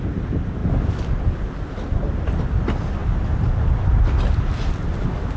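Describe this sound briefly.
Wind buffeting the camera microphone.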